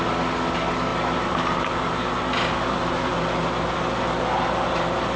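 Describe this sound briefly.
Steady hum and whir of running aquarium equipment, such as pumps and filtration, with a constant hiss and several steady tones.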